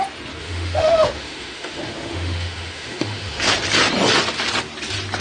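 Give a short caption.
Puppies whimpering in a string of short, high whines that bend up and down.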